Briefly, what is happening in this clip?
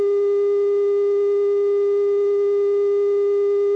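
Steady 420 Hz television test tone sent with color bars, the off-air bars-and-tone signal, holding one unchanging pitch with faint overtones above it.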